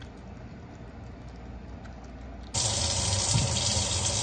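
Kitchen faucet running a steady stream of water into a sink, starting suddenly about two and a half seconds in and cutting off abruptly under two seconds later; before it, only faint background.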